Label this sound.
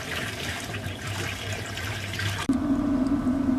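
water pump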